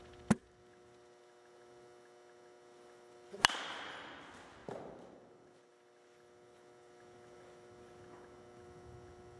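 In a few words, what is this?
baseball bat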